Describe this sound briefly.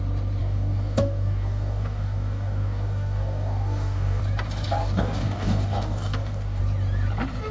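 Diesel engines of a backhoe loader and farm tractors running steadily.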